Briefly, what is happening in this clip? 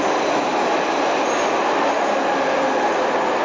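Metro train pulling into the station along the platform: a loud, steady rumble of the train running on the rails, with thin high squeals now and then.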